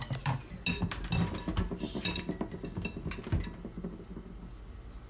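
Kitchen utensils clinking and tapping against a glass mixing bowl, about eight irregular sharp knocks over the first three and a half seconds, then quieter.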